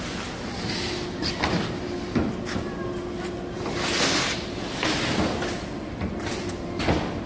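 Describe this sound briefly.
Plywood sheets sliding over and dropping onto a stack of sheets.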